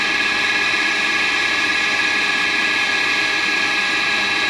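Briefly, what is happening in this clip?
DB class 101 electric locomotive standing coupled to its train with its on-board equipment running, giving a steady, high-pitched whine made of several tones at once.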